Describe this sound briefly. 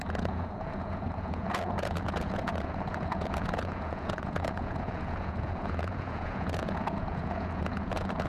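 Mountain bike riding fast over a rutted dirt track, picked up by a camera mounted on the bike or rider: a steady rumble of wind and tyres, broken by frequent knocks and rattles as the bike jolts over bumps.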